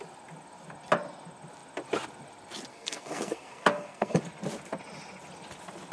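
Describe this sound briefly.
Irregular knocks and clicks from hands working the belt and treadle of a Standard Rotary treadle sewing machine in its wooden cabinet.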